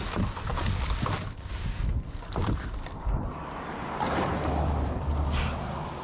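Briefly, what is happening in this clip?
Plastic rubbish bags crinkling and rustling as gloved hands rummage through them inside a plastic wheelie bin, with scattered knocks of items against the bin.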